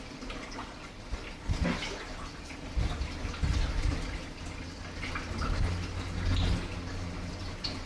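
Aquarium air stone bubbling in the tank water, with several dull low thumps, the loudest about six and a half seconds in.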